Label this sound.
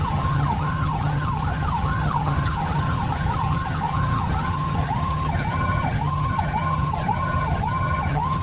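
siren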